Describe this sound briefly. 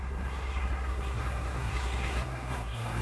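Tractor diesel engine running steadily under load, pulling a trolley heaped with soil.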